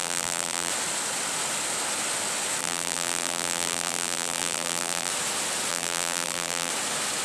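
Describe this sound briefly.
Fast mountain river rushing over rocks in white-water rapids, a loud steady roar of water. The river runs high with spring snowmelt.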